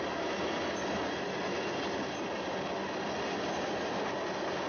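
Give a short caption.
Freight locomotive horn blowing for a grade crossing.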